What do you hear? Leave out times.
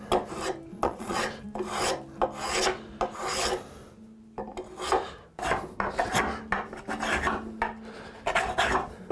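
Metal spokeshave shaving white oak along a curved edge: a quick run of short rasping strokes, one after another, each peeling off a curled shaving.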